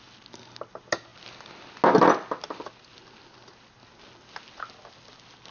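Hands and pliers working fuel tubing onto a chainsaw's carburettor: scattered small clicks and taps, with one louder scraping rustle about two seconds in.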